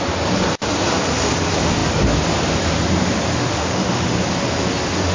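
Water rushing through a log-flume ride channel: a boat's splash through the whitewater at the start, then steady flowing water. There is a momentary break about half a second in.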